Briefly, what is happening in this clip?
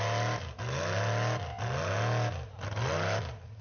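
Lifted pickup truck's engine revving hard and repeatedly while driving through mud.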